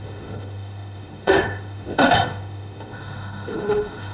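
Stainless steel cooking pot set down on the metal grate of a gas hob: two sharp clanks about a second apart, then a softer knock near the end.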